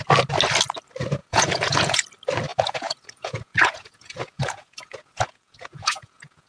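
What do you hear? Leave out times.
Snow pea pods being rinsed by hand in a bowl of water.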